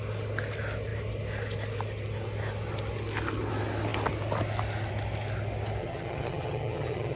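Footsteps and a puppy's paws scuffing and crunching on loose gravel, with scattered small clicks of stones, over a steady low hum.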